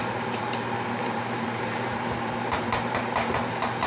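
A metal spoon clicking and tapping against a mayonnaise jar and a mixing bowl while scooping mayo. There are two clicks at the start, then a quick run of about eight taps in the last second and a half, over a steady low hum from a kitchen fan.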